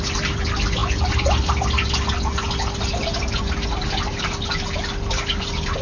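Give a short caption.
Water trickling and dripping steadily, many small drops in quick succession, over a steady low hum.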